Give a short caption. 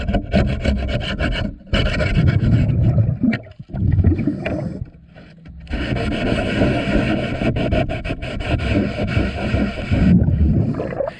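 Scrub pad rasping against a power boat's fouled hull underwater in rapid back-and-forth strokes, loud and gritty, as the growth is scoured off.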